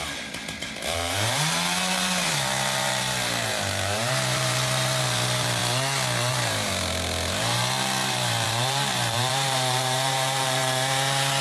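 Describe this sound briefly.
Two-stroke chainsaw milling a slab from a jarrah burl.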